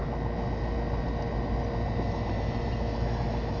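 Steady fizzing hiss with a low hum as a nine-plate stainless-steel HHO electrolysis cell runs, bubbling gas up through the water in its jar.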